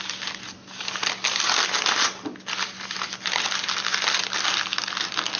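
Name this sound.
paper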